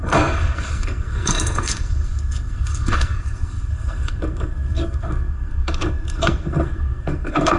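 Light metallic clicks, taps and scrapes as a hinge bolt is worked into the truck's door hinge mount by hand, with a sharper click about a third of a second in and a brief ring about one and a half seconds in, over a steady low hum.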